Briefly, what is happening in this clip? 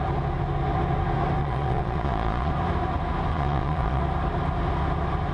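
Single-engine piston light aircraft's engine and propeller running steadily at high power during the climb-out after takeoff, heard inside the cockpit as an even, unchanging drone.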